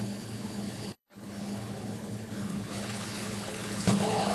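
Chicken simmering in spiced liquid in a covered pan: a steady bubbling hiss, broken by a brief gap of silence about a second in. Near the end comes a short, louder clatter.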